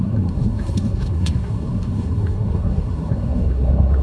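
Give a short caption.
Inside a car.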